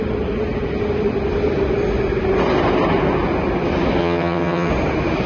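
Moscow metro train approaching along the platform: a steady rumble with a low hum, getting louder about two and a half seconds in.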